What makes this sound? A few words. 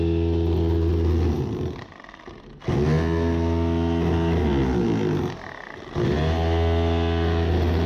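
hammer drill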